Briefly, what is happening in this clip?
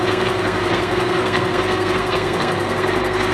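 Holbrook T13 lathe headstock running at its 600 rpm top speed through the friction drive clutch: a steady mechanical hum with a whine.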